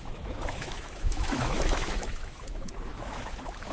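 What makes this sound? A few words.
kayak paddle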